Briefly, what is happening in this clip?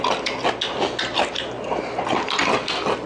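Close-miked chewing and crunching of cubed radish kimchi (kkakdugi) and soup-soaked rice.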